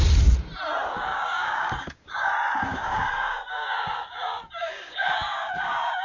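A loud low rumble that cuts off just under half a second in, then a young woman screaming and gasping in strained bursts broken by short pauses, from a horror film's soundtrack.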